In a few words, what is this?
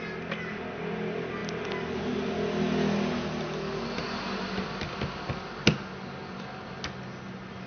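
motor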